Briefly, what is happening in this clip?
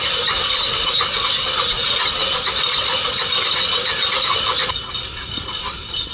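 Coffee beans rattling and clinking as they tumble inside a hand-cranked wire-mesh drum roaster turned over a campfire. The rattle is dense and busy for much of the time.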